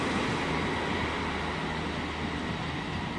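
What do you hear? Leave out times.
Class 158 diesel multiple unit running under power.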